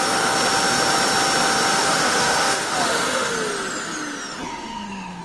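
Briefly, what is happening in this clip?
iRobot Roomba i7+ Clean Base's evacuation vacuum emptying the docked robot's dustbin.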